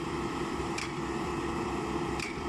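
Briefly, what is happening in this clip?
Putzmeister M 42-4 truck-mounted concrete pump running with a steady mechanical drone.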